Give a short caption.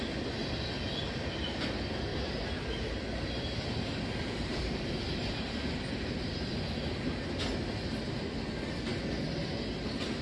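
Freight train of covered grain hopper cars rolling past close by: a steady rumble and clatter of steel wheels on the rails.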